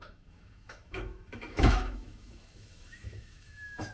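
Kitchen clatter: a few knocks, with one heavy thump about two seconds in and a faint falling tone near the end.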